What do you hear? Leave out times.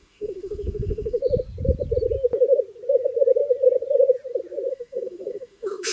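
Male black grouse at a lek rookooing: a continuous low, rapidly pulsing bubbling coo.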